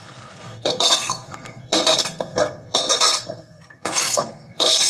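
A spatula scraping and knocking against a metal kadhai as steamed radish pods are scooped out into a steel plate: about five sharp scrapes, roughly one a second.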